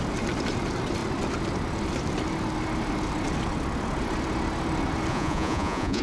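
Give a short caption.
Riding noise on an e-bike with a geared hub motor.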